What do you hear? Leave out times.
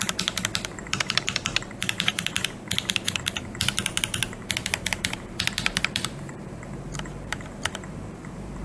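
Typing on an Obliterated75 SE mechanical keyboard with lubed Alpaca linear switches, an FR4 plate and GMK Hyperfuse keycaps. Two fast, dense runs of keystrokes with a short pause between them.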